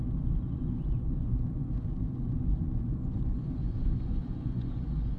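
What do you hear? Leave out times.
Steady low rumble of a mountain bike riding an off-road track.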